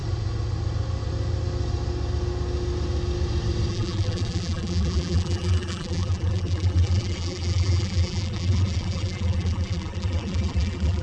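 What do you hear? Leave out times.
Diesel locomotive engine running steadily: a loud, deep, even drone.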